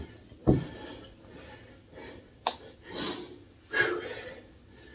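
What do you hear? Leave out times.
A weightlifter's heavy breathing: about half a dozen short, forceful breaths in and out, spaced unevenly, as he braces before a heavy barbell row. A couple of faint sharp clicks come in between.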